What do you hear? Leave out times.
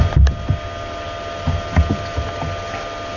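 A few dull knocks.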